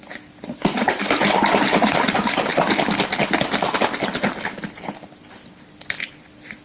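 A plastic bottle of Müllermilch flavoured milk being shaken hard by hand, the milk sloshing and rattling inside, from about half a second in until about four and a half seconds in. A few faint clicks from handling the bottle cap follow.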